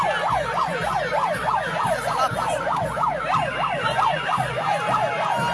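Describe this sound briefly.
Handheld megaphone's built-in siren sounding continuously in a fast rising-and-falling warble.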